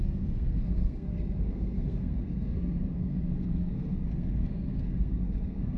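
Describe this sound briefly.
Car driving along a road: a steady low rumble of engine and tyres.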